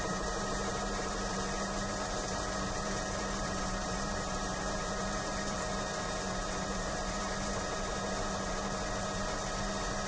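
Bell 505 helicopter in flight, heard from inside the cockpit: the steady, unchanging drone of its Safran turbine engine and rotor drive, a low hum with several constant tones over an even hiss.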